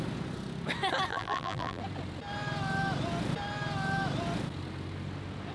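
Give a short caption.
Steady road traffic on a busy multi-lane city road, cars, a van and a motorcycle going past.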